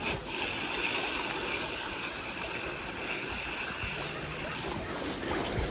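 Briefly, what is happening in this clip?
A small stream running steadily over riffles, with the light whir of a spinning reel being cranked as a spinner is retrieved.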